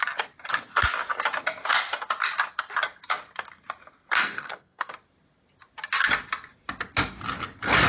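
Handling noise from a die-cast model car: irregular clicks and taps as its small doors are shut and the metal-and-plastic body is turned in the fingers, then about a second of rubbing and scraping near the end.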